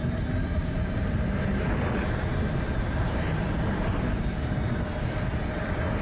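Steady low rumble of a moving vehicle, with a constant hum above it and a few brief swells of hiss.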